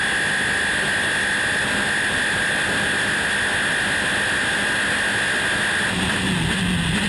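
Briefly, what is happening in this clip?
Dallara-Volkswagen Formula 3 car's 2-litre four-cylinder engine heard onboard, held flat out at high revs.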